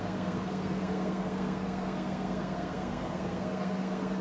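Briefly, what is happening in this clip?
A steady machine hum with one strong, unchanging low tone and fainter higher tones above it, like a household appliance or fan running.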